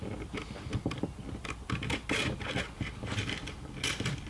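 Old steel recoil starter spring being eased out of a Stihl MS460 chainsaw's plastic starter housing by hand: irregular clicks, ticks and scrapes of metal on plastic, with the sharpest clicks about four seconds in.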